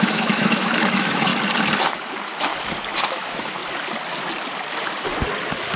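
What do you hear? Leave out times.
Creek water running over a rock bed.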